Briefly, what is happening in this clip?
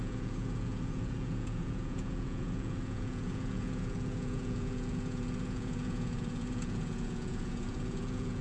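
Combine harvester running steadily with an even mechanical drone.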